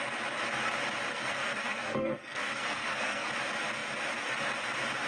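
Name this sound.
spirit box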